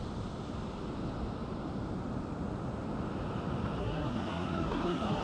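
Ocean surf churning and washing against the rocks below, with wind buffeting the microphone; the wash swells slightly louder toward the end.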